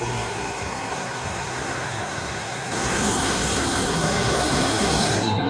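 Vacuum pump's electric motor running steadily as it evacuates the refrigerant recovery hoses. About halfway through, it gets louder and a rushing noise joins it. The rushing stops sharply near the end.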